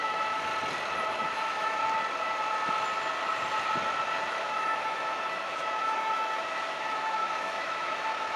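Caterpillar 323D tracked excavator running as it works, its diesel engine and hydraulics giving a steady whine of several pitches that does not change, with a few faint knocks.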